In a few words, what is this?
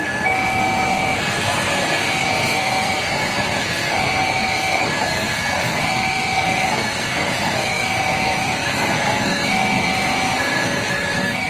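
level crossing alarm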